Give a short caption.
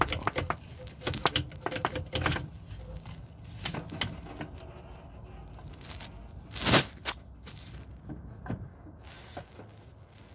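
Volvo D13 crankcase filter housing being worked loose by hand and lifted out of the engine: scattered clicks, knocks and scrapes of the housing and fittings against the engine.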